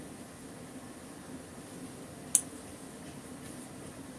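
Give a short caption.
Computer mouse clicking faintly: about ten short, sharp clicks spread out, several in quick pairs, over a faint steady hum.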